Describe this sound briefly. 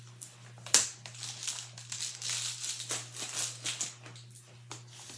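Bracelet-making supplies being handled and packed away: scattered clicks and knocks of small plastic containers and tools, with light rustling of packets between them.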